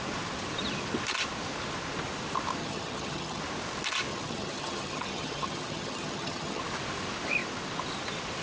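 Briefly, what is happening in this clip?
Wild birds calling: scattered short chirps and whistles over a steady background hiss.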